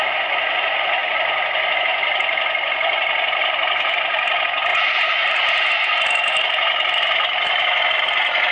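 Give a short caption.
Howes DCC sound decoder in a Bachmann OO-gauge Class 37 model, playing the English Electric diesel engine sound through the model's small speaker as the locomotive pulls away.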